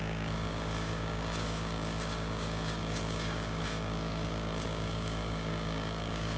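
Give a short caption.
KKMoon mini airbrush compressor's motor running steadily with the airbrush trigger released, a low even drone.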